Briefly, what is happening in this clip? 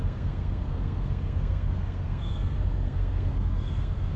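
Steady low rumble of idling diesel truck engines.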